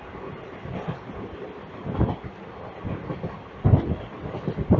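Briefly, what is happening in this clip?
Moving express train heard from an open coach doorway.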